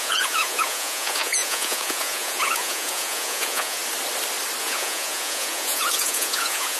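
Outdoor ambience: a steady hiss of running water with short, high chirps scattered through it and a few sharp clicks.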